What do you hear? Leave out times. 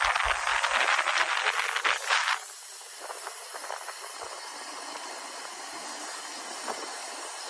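Bicycle riding on asphalt on Maxxis 29-inch tyres.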